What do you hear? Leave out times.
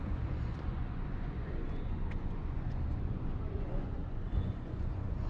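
Street ambience dominated by passing road traffic, a steady low rumble of vehicles, with voices of passers-by mixed in.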